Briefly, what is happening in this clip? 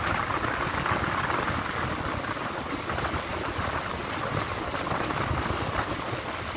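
Running noise of an express passenger train heard from a carriage window.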